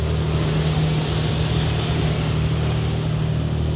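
Steady low mechanical hum with an even hiss, heard from inside a car's cabin while it sits in an automatic car wash.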